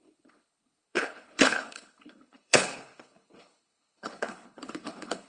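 Plastic knocks and clunks from handling an Agaro Twister bagged canister vacuum cleaner, its dust-compartment lid and body. There are a few sharp clunks in the first half, the loudest about two and a half seconds in, then a run of lighter clatters near the end.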